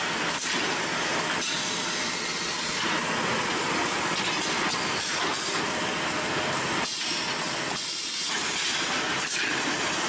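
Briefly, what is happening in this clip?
Automatic parallel paper tube making machine running: a steady, loud hissing machine noise with occasional short knocks.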